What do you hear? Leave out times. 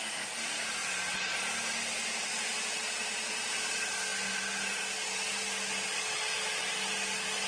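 Electric drill running steadily with a buffing wheel in its chuck, the wheel pressed against a steel knife blade to buff it to a shine.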